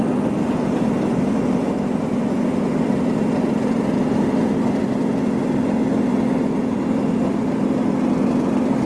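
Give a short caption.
Class 37 diesel-electric locomotives idling at a standstill: the English Electric V12 engines give a loud, steady drone that does not change.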